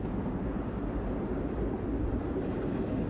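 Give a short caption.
Steady rumble of a passenger train's wheels rolling on the rails, heard from the rear open platform of the last car.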